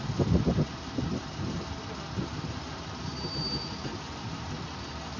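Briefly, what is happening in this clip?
ALn668 diesel railcar idling at a station stop, a steady running sound.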